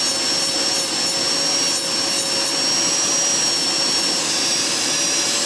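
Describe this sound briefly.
Electric nail drill with a carbide bit sanding old gel off a fingernail, its thin steady high whine over the steady noise of a tabletop nail dust extractor fan.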